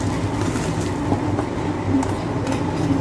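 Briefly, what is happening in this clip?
An egg omelette sizzles on a flat griddle pan while a metal spatula scrapes and knocks against the pan, with three sharp clinks.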